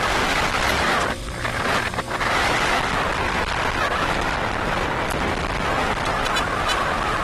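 Steady wind rush buffeting a helmet-mounted action camera's microphone while riding a Honda TMX125 motorcycle at cruising speed, with motorcycle and road noise mixed in underneath.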